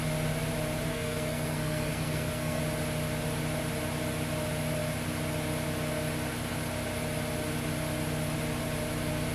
Bolton Hill, Baltimore, MD, USA - cool
its cool in here
19 September, 10:30